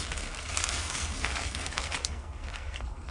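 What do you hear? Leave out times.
Clear plastic wrapping crinkling and rustling as a packaged face towel is picked up and handled.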